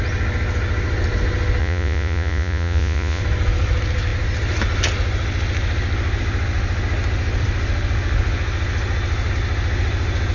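Steady low rumble, with a few faint clicks about three and five seconds in.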